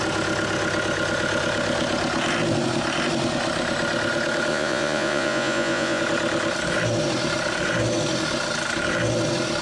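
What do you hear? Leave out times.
Turbocharged engine idling steadily in an open engine bay.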